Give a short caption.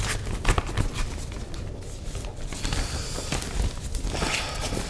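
Broadsheet newspaper rustling and crackling as its pages are turned and folded.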